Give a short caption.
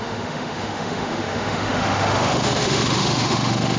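A motorcycle passes close by.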